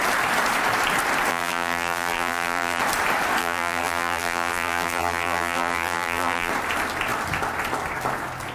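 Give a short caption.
Audience applauding.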